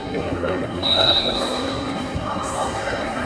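A referee's whistle gives one long, steady, shrill blast a little after half a second in, over the shouting and chatter of voices echoing in a large arena. A short thump sounds near the end.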